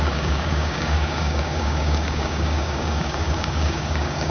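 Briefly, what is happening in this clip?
Barbecue-sauced porterhouse steaks sizzling on a charcoal grill: a faint steady hiss with a few small crackles, over a low rumble.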